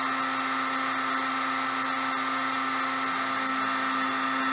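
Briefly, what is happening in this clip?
Compact DeWalt trim router running at full speed as the spindle of an OpenBuilds LEAD 1010 CNC machine, a steady high motor whine with hiss, while the gantry moves it over the work.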